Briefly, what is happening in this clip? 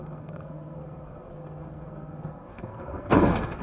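Steady car engine and road drone heard from inside a moving car.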